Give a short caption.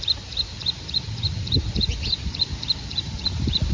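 Wind gusting on the microphone in a grassy field.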